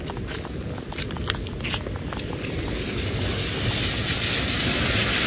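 A minivan driving past on a rain-soaked road, the hiss of its tyres through the water swelling over a few seconds to loudest near the end. A few light taps in the first two seconds.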